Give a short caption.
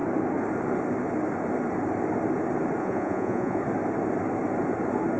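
Steady cabin noise inside a Boeing 747-400 taxiing after landing, an even rumble and hiss with no rise or fall.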